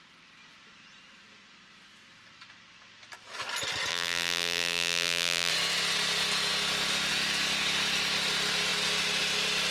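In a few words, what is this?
lawn edger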